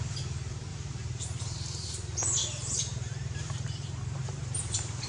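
Macaques in the tree giving short high-pitched squeaks in two bursts, one about a second in and one near the end, over a steady low hum.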